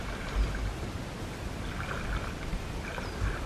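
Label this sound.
water splashing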